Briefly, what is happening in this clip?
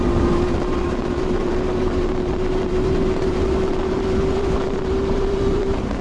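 Car engine under hard throttle at speed on a race track, heard on board over heavy road and wind rumble.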